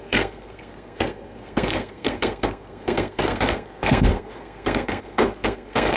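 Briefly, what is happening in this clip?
Protective plastic film on a TV screen and bezel being picked at and peeled by hand.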